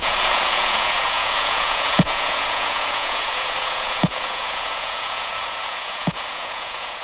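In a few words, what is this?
static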